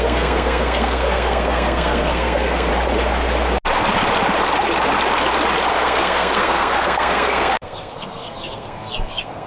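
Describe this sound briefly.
A steady rushing noise gives way to a quieter stretch of faint bird chirps.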